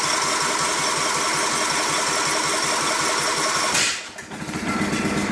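John Deere LT155's Kohler Command single-cylinder engine running fast on full-throttle choke just after starting. About four seconds in there is a sharp bang, a backfire, and the engine settles to a slower, lower idle.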